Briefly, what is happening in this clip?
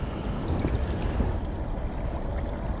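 Small creek's water running steadily, with a few faint ticks and light splashes close by.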